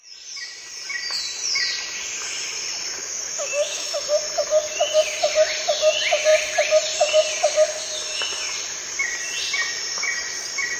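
Night-time jungle ambience. A steady high insect trill runs under bird calls that sweep up and down. In the middle comes a run of quick, lower-pitched calls, about three or four a second, and near the end a short chirp repeats.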